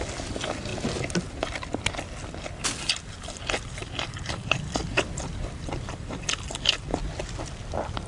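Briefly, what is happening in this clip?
A person chewing and crunching crisp cucumber salad close to the microphone: many irregular short crunches and wet mouth clicks.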